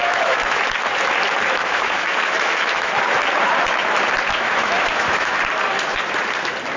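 A large audience applauding with many overlapping claps, tapering off near the end.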